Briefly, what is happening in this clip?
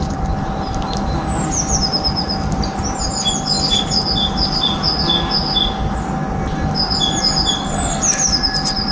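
Small songbirds singing in the background, short high trilled phrases repeating over and over and coming more often later on, with a faint steady hum underneath.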